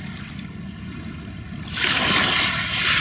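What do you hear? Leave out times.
Waterside ambience: a steady low rumble of wind and water.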